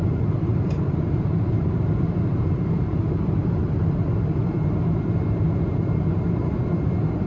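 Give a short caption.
Steady cabin roar of a Boeing 777-200 in cruise: engine and airflow noise heard from inside the passenger cabin, heaviest in the low range, with a faint steady hum above it. A few light clicks stand out.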